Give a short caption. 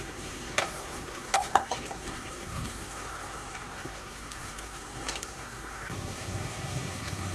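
Chopped tomatoes sizzling in a hot aluminium pot over a wood fire.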